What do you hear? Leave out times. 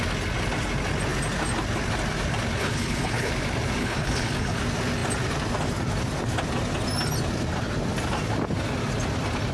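Steady diesel engine and road noise heard inside the cab of a loaded Ashok Leyland Ecomet truck under way.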